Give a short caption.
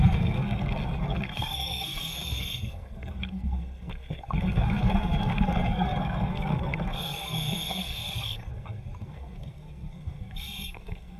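A quiet low rumble of water at the surface.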